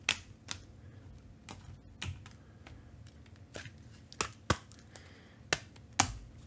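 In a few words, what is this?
clicks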